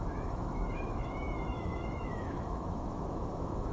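An animal's drawn-out, high whining call that rises at the start, holds for about two seconds and falls away before the end, over a steady low background rumble.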